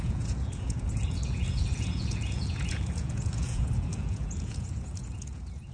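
Outdoor ambience from a phone recording: a steady low rumble of wind on the microphone, with light scattered ticks and faint chirping from about one to three seconds in. It fades away near the end.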